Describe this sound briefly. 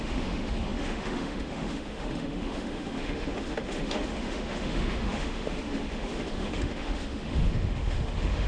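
Mountain bike rolling fast along a woodland trail.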